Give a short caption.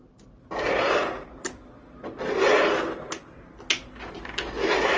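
Small neodymium magnetic balls handled in sheets.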